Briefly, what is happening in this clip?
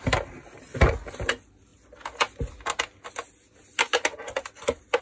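Irregular clicks, taps and light scraping of hands handling the plastic vacuum-cleaner housing while routing the motor's wires, with a few sharper knocks among them.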